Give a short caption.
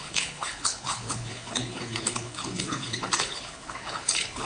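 Close-miked chewing of a chocolate sandwich cake with a seed-coated rim, with many short mouth clicks and smacks.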